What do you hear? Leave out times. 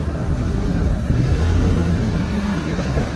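Truck engine heard through a hood-mounted camera, running and pulling away as the truck drives off, its pitch rising and falling with the throttle.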